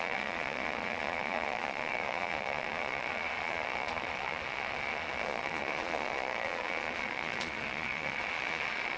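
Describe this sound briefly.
Cabin noise inside an Italian passenger train running at about 107 mph: a steady rush of wheel and track noise with a faint high whine and a few light clicks.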